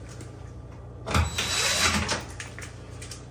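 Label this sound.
cordless drill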